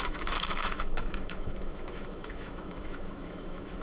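Foil trading-card pack wrapper crinkling as it is torn open, about the first second, then quieter, scattered light clicks and rustles of the cards being handled.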